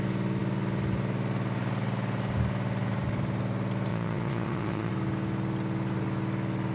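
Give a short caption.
Steady hum of a running motor or engine.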